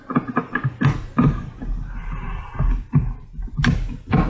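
A few scattered sharp clicks and knocks, the sharpest about a second in and again a little before four seconds in.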